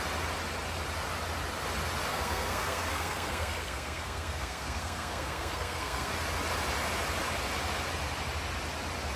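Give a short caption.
Small waves washing steadily onto a sandy beach, an even rushing hiss with a constant low rumble underneath.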